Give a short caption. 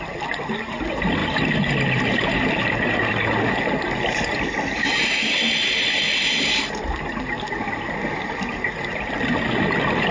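Scuba diver breathing through a regulator underwater.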